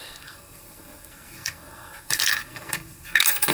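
A coin released by a Lego candy machine's push lever drops out and clatters onto a wooden table. There are a couple of single clicks, then two short bursts of rattling impacts, the louder one near the end.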